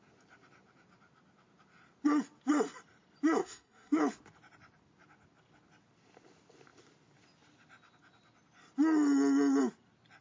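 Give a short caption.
A man imitating a dog with his voice: faint panting.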